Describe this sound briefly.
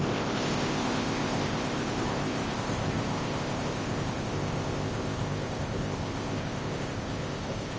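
Small mountain-stream waterfall cascading over rocks.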